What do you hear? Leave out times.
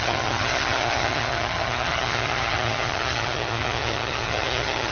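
Airbus Beluga XL's twin Rolls-Royce Trent 700 turbofans during a landing.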